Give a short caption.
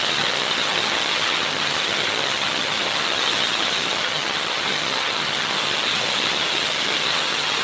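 Steady rushing of water pouring over a man-made waterfall on a river.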